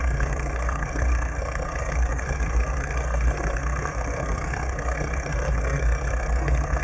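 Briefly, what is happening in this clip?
Steady wind and riding rumble on a bicycle-mounted camera rolling over wet beach sand: a deep, unbroken rumble with a hiss above it.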